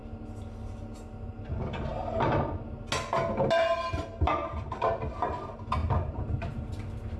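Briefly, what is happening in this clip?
Pots and frying pans clattering and scraping as they are set down and slid onto a kitchen cupboard shelf.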